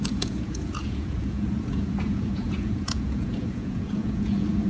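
A few short, sharp crunches and crinkles of someone eating a packaged snack at close range, several in the first second and one more about three seconds in, over a steady low hum.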